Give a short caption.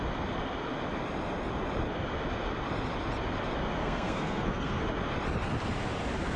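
Whitewater rapids rushing loudly and steadily.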